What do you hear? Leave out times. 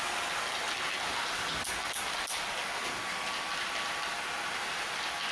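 HO gauge model electric train running on its track, wheels ticking over the rail joints, with a thin steady whine from its motor, which a microcomputer PWM controller drives to imitate a real train's traction sound.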